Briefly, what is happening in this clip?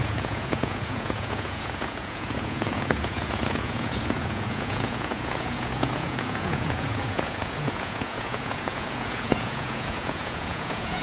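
Light rain pattering on wet pavement, a steady hiss with scattered drips.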